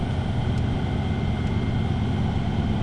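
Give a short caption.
VDL Citea LLE 120 city bus's diesel engine running under way.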